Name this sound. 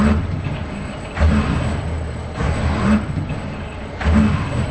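robot arm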